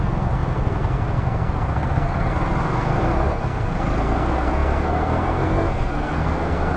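Yamaha R15 motorcycle running steadily while being ridden, a constant low rumble with road noise.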